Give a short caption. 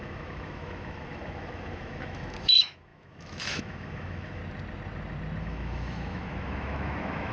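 Steady outdoor traffic noise with a faint low engine drone.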